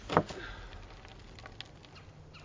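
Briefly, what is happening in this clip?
A few sharp wooden knocks and thumps from handling a heavy 6x6 post in its hole.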